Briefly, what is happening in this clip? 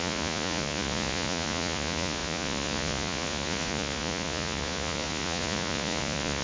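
South Yuba River in flood.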